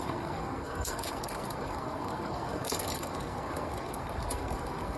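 Two sharp clicks, about two seconds apart, from the 8-speed gear shifter of a 20-inch Forme Kinder MX being clicked to change gear, over a low steady background. The shifter clicks but the chain does not move to the next gear: the rear derailleur's cable needs adjusting at its adjuster screw.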